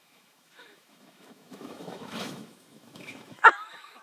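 Snow tube sliding down a packed snow slope: a hiss of snow that builds and peaks about two and a half seconds in, then fades. Near the end comes one short, sharp, high yelp.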